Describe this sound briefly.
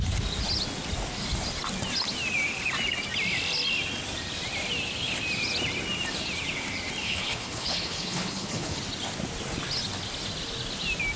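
Small birds chirping on and off throughout, over open-air background noise.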